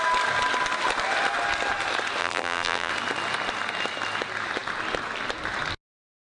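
A large crowd of schoolchildren applauding, dense clapping with a few long high-pitched shouts over it. It cuts off suddenly near the end.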